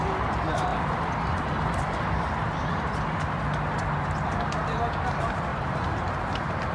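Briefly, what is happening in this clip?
Steady outdoor background noise with indistinct, distant voices, and no single clear event.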